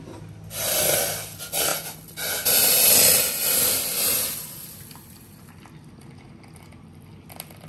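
Hot mint tea poured from a steel saucepan through a mesh tea strainer into a glass cup: a loud splashing hiss of liquid, broken by a few short pauses, for about four seconds, then dropping to a faint trickle.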